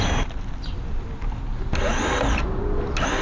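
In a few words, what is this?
power drill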